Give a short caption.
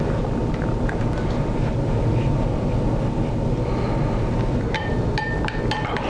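A steady, loud rumbling noise with a faint steady hum.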